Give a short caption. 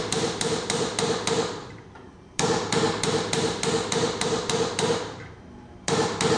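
Hand-stitching a steel rasp: a hammer taps the hand-held cutting punch into the blank, raising one tooth per blow.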